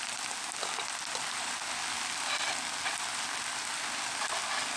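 Hash browns and eggs frying in a pan: a faint, steady sizzle with scattered small crackles and pops.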